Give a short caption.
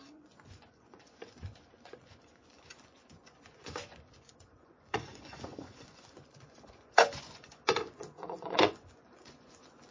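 Guinea pigs and their wire cage making scattered rustles, clicks and knocks.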